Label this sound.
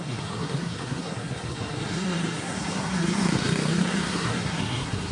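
road traffic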